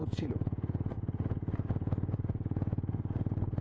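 Motorcycle engine and aftermarket exhaust running at steady cruising speed, a rapid, even train of exhaust pulses.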